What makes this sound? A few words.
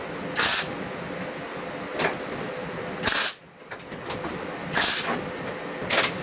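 MIG welder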